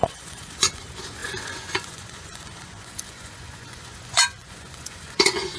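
Metal tongs clinking against the grill grate and snapping shut while handling grilled banana halves: a scattered series of sharp clicks, the loudest about four seconds in.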